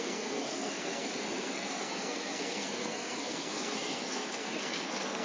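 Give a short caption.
Steady rushing background noise, like running water, with faint indistinct voices of people nearby.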